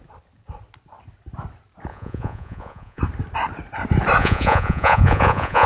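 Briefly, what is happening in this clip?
American pit bull terrier sniffing and breathing close to the microphone, in quick irregular short puffs.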